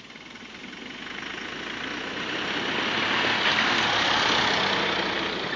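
A pickup truck driving past on a snow-covered track. Its engine and tyre noise grow louder, peak about two-thirds of the way through, then fade as it moves away.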